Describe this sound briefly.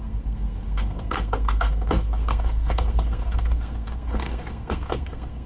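Small screwdriver turning and clicking in the screws of a plastic laptop bottom panel as they are backed out, with scattered light clicks and taps.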